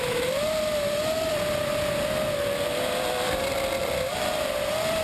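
FPV racing quadcopter's brushless motors and propellers whining, heard close up through the onboard camera, several close tones wavering up and down in pitch as the throttle changes.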